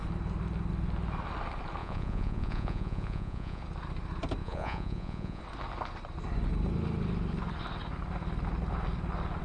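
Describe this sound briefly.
Car engine running while the car is driven slowly a short distance, a steady low rumble that swells several times as it pulls.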